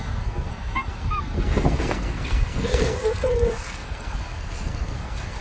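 Wind buffeting the microphone, with splashing as a person wades through shallow seawater, and a few short calls, two lower ones about two and a half seconds in.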